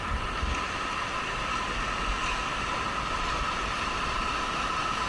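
Whitewater rapids rushing steadily around an inflatable raft, with a few short low thuds on the microphone.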